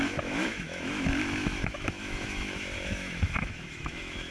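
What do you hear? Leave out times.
Kawasaki motocross bike engine revving hard and rising and falling in pitch as the rider races, heard close up from the handlebar-mounted camera.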